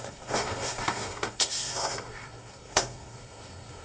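Metal spatula scraping and stirring through squid adobo in a steel wok, a few strokes in the first two seconds, then one sharp metal clack about three seconds in.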